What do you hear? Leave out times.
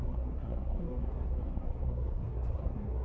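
Steady low rumble of a lorry driving, its engine and road noise heard from inside the cab.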